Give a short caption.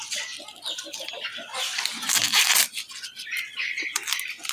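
Ears of corn being husked by hand: irregular tearing and crunching as the green husks are ripped off the cobs.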